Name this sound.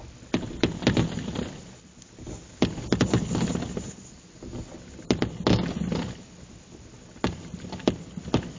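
fireworks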